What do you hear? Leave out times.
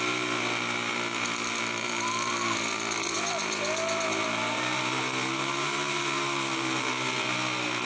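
Honda CT110 postie bike's small single-cylinder four-stroke engine revving hard through a long burnout on its knobby rear tyre. The revs sag and climb again a couple of times as the throttle is worked.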